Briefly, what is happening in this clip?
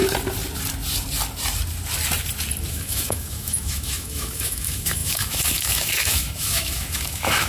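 Hands scrubbing shampoo into a wet dog's short coat: irregular rubbing and squishing.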